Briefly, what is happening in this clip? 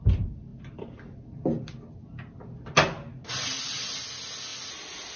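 Two knocks.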